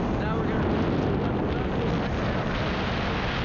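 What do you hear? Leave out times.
Wind rushing over the microphone of a wrist-mounted camera during a tandem parachute descent under an open canopy, a steady loud rush throughout. Short whooping voice calls break through it a few times.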